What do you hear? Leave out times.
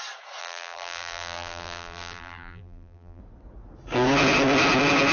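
Heavily distorted audio of a Klasky Csupo logo played backwards.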